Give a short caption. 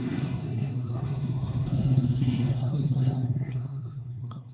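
A motor vehicle engine passing close by.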